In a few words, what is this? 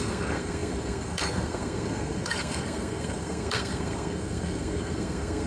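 wok stirring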